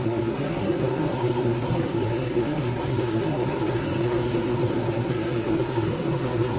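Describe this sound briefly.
Wood lathe running at a steady speed, its motor giving an even, unchanging hum with a few steady tones, while a pen blank spins between centres with an abrasive pad held against it during finishing.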